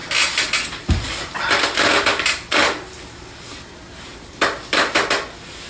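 Short bursts of rustling and crinkling as strawberry plants and their wrapping are handled, with a dull thump about a second in.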